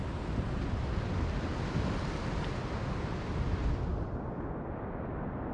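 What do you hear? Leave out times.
Ocean surf breaking and washing over the rocks of a jetty, with wind rumbling on the microphone.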